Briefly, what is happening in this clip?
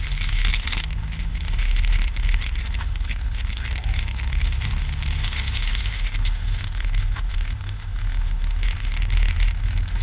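Wind buffeting the microphone of a camera mounted on the outside of a moving Jeep Wrangler, a heavy fluctuating rumble over a steady hiss of tyres and spraying snow as it drives through a blizzard.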